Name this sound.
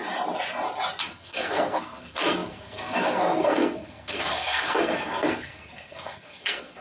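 pot stirring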